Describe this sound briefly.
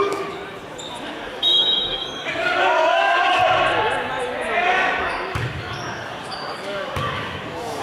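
Volleyball players and spectators calling and shouting in a large gymnasium during a rally, with several sharp smacks of the ball being hit and landing on the hardwood court.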